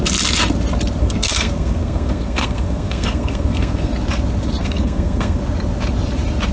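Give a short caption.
Biting into a hard corn-shell taco.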